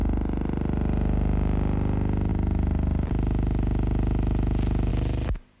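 Steady low hum with a fast, even buzz: the noise floor of a silent film's soundtrack as run through a projector or transfer, not sound from the scene. It drops out for about half a second near the end, at a splice in the film.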